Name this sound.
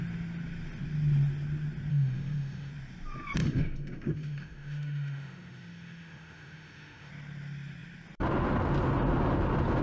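car crash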